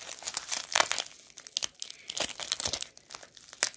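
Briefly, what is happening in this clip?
Bubble wrap and clear plastic wrapping crinkling and crackling irregularly as a small wrapped item is handled and unwrapped.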